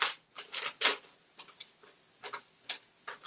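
Thin decoupage paper being torn along its edges by hand: a quick run of short, irregular rips and crackles of paper.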